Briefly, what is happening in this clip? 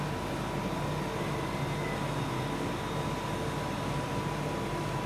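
Steady mechanical hum and noise, with a constant high tone running through it.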